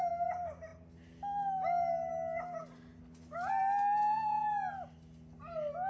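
Two girls howling in imitation of wolves: four long drawn-out howls with short breaths between, two voices at slightly different pitches.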